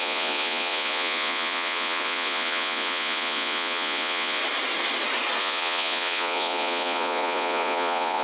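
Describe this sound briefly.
Compressed-air-driven, explosion-proof wet-and-dry vacuum cleaner running with a loud, steady rush of air as its nozzle sucks oily water out of a tub.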